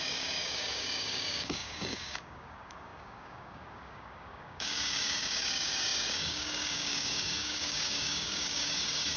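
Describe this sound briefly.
Cordless drill boring drainage holes through the thick plastic wall of an old water butt.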